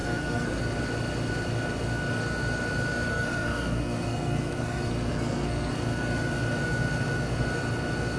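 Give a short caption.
Trane XB13 2.5-ton heat pump outdoor unit running steadily in cooling mode: its Climatuff reciprocating compressor hums under the rush of the condenser fan, with a faint steady high whine on top.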